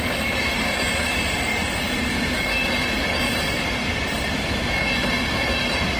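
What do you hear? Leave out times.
Czech Railways Railjet electric passenger train passing close by, its wheels running and clacking over the rails under a steady high whine.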